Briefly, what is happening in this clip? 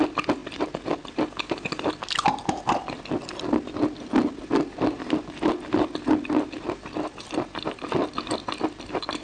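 Close-miked biting and chewing of a dry, crumbly white chalky block: a dense run of crisp crunches and crackles.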